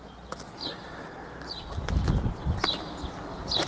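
Short, high bird chirps about once a second over faint street background, with a low rumble in the second half.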